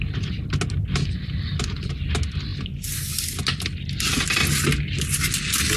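Small clicks and taps of small model parts being handled and fitted on a workbench, with brief rustling about halfway through. A steady low hum runs underneath.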